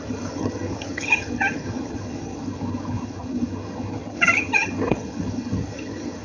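Domestic cat chirping in excitement at birds outside the window: two short chirps, then a quick run of three a few seconds later. A single sharp click follows the run and is the loudest sound.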